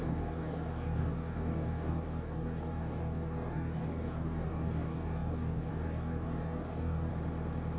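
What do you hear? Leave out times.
Diesel engine of a small asphalt cold milling machine running steadily, powering the hydraulics for its milling drum and conveyor belt.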